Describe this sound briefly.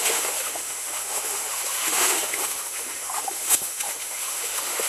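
Shallow stream running over stones, with water splashing and pouring off wet clothes as they are dunked and lifted.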